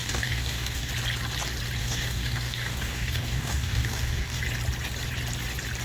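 Water trickling steadily, with small light splashes, as goslings and a runner duckling dabble and paddle in a shallow pool, over a low steady hum.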